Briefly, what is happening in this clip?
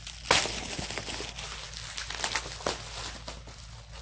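Mail package wrapping being torn and crinkled open by hand.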